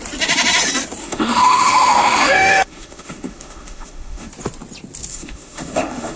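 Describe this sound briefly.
Goats bleating: three calls in quick succession.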